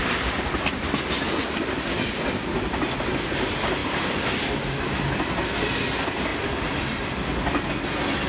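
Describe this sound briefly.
Loaded refrigerated boxcars of a CSX Tropicana juice train rolling steadily past at trackside: a continuous rumble with the clickety-clack of wheels over rail joints.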